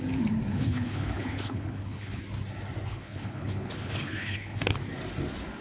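Pen writing on paper: a few short scratchy strokes and light taps, over a low steady hum.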